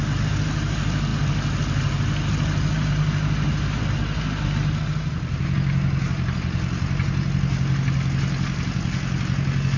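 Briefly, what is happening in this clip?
Ferguson 40 tractor engine running steadily under load in the hayfield.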